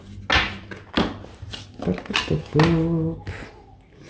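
Cards being picked up and gathered off a tabletop: a few quick slaps and swishes of card against card and table, the sharpest about half a second and a second in. Near the end comes a brief murmur from a voice.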